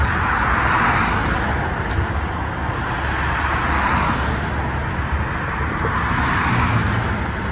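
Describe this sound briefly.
Highway traffic.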